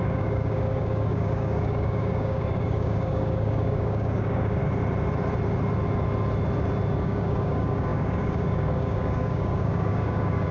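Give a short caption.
A 2011 New Flyer D60LFR articulated bus's Cummins ISL9 diesel engine running steadily at freeway speed, heard inside the cabin: a loud low drone with several steady whining tones above it and road noise.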